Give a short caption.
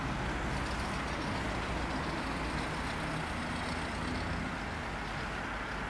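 Road traffic: steady noise of vehicles passing on a road.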